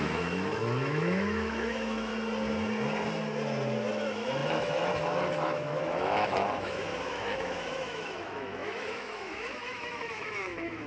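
Car engine revving hard, its pitch climbing and falling again and again and held at high revs for a couple of seconds at a time, with more quick revs near the end.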